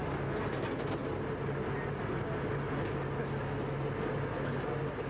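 Steady drone of an idling engine, one low hum holding the same pitch throughout, over a wash of outdoor noise, with a few faint clicks.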